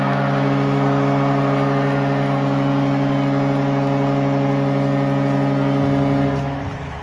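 Arena goal horn blowing one long, steady, low blast after a home-team goal, then cutting off near the end.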